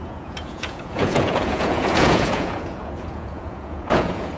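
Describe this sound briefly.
Sectional garage door being tested after its emergency release cable is pulled.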